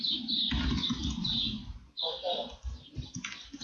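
Computer keyboard typing: a few separate keystrokes clicking at an uneven pace.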